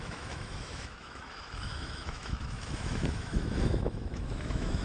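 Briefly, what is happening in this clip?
Electric mountainboard riding on concrete: wind buffets the microphone over the rumble of its pneumatic tyres.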